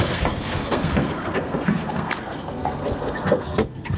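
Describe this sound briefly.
Wind buffeting the microphone and water slapping against a small aluminium boat's hull, with scattered knocks.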